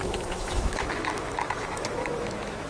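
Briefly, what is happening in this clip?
Hot water poured from a small camping kettle onto a drip-coffee bag in a metal mug: a quiet trickle with a few small clicks.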